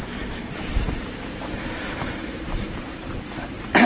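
Wind buffeting the microphone in uneven low rumbling gusts. A short loud voice cuts in right at the end.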